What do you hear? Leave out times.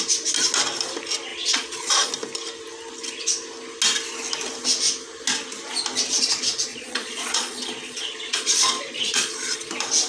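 Metal ladle scraping and clanking irregularly against the inside of an aluminium pressure cooker as black chickpeas are stirred and roasted in ghee.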